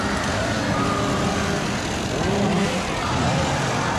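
Dense crowd chatter, many voices overlapping at once over a steady low hum.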